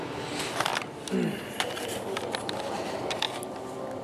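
A toddler chewing a dry cookie: scattered small crunching clicks and wet mouth sounds, with a short "mm" about a second in.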